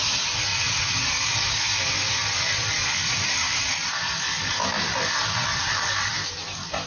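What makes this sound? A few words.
frying pan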